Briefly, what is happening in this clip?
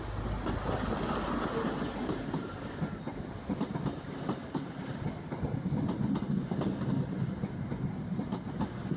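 High Speed Train with Class 43 diesel power cars running along the platform. Its coach wheels clatter over the rail joints in a long run of sharp clicks.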